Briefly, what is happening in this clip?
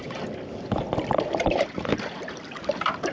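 Water splashing and trickling.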